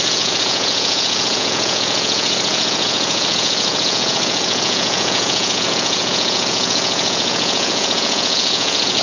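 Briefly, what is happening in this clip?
Jacobs seven-cylinder radial aircraft engine in a 1939 Plymouth truck, running steadily at idle.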